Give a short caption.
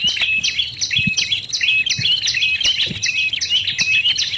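Bird lure recording of prenjak lumut combined with red-headed prenjak calls.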